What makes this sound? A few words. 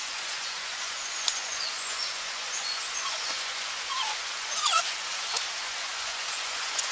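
stream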